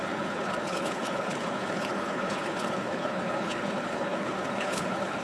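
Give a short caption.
Steady, even hum inside a car cabin with the engine running.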